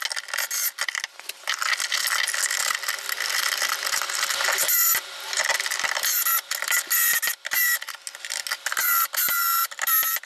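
Wires and in-wall switches being pushed and fitted into a metal electrical box, with plastic and metal rattling, scraping and clicking. In the last few seconds a cordless screwdriver whines in short runs as it drives the switches' mounting screws.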